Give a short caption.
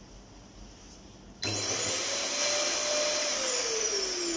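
Canister vacuum cleaner motor.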